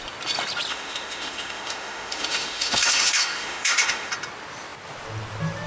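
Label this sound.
chain-link fence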